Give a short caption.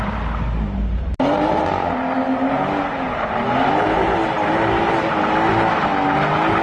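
BMW M4's twin-turbo straight-six revving up and down in quick, repeated waves as the car drifts, with tyre squeal.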